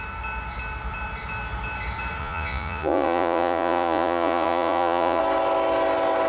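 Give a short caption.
Union Pacific freight locomotive's air horn.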